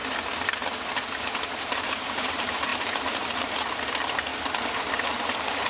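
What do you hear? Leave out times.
Heavy rain pouring down: a dense, steady hiss of a downpour.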